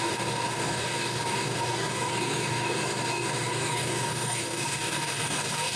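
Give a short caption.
Angle-grinder-driven mini table saw running with a steady motor whine as the blade spins free.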